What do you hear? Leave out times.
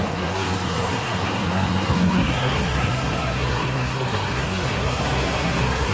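Boat engines running steadily with a low hum.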